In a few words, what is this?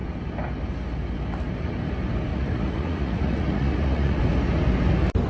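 ambient noise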